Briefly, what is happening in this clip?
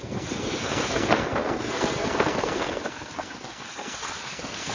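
Strong storm wind buffeting the microphone in gusts that swell and ease, with rain falling.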